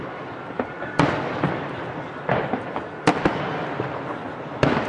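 Fireworks display: aerial shells bursting with three loud booms, each trailing off in a rumbling echo, with smaller cracks and pops in between.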